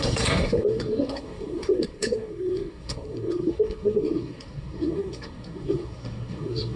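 Domestic racing pigeons cooing: a run of short, low, arching coos repeated about every half second. A brief burst of rustling at the start as a pigeon is handled.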